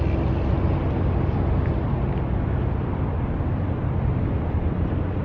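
Steady low rumble of wind on the microphone, with traffic noise mixed in.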